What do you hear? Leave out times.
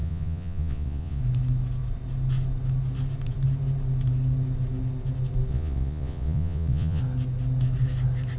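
Light scratching and a few scattered clicks from a computer mouse being dragged and clicked, over a steady low hum.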